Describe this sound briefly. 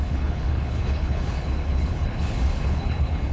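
A freight train passing close by: a heavy low rumble of wheels on rail that grows louder as Union Pacific diesel locomotives come past.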